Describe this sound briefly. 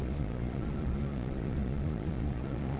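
Steady low rumble of a vehicle on the move, even throughout with no distinct events.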